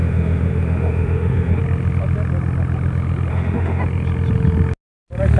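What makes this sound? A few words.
rumble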